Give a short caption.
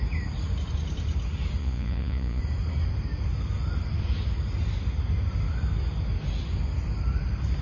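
Outdoor ambience: a steady high-pitched insect drone with an evenly pulsing insect call, scattered faint bird chirps, and a low steady rumble underneath.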